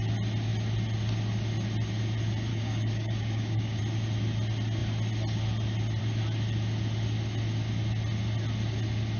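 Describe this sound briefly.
Steady low hum inside the cabin of a taxiing Boeing 777-300ER, its GE90-115B engines running at low power together with the cabin air: one constant droning tone that does not change in pitch or loudness.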